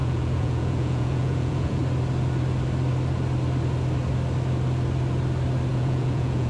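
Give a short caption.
Cessna 182 Skylane's piston engine and propeller running at steady power in flight, a constant low drone that holds the same pitch and level throughout.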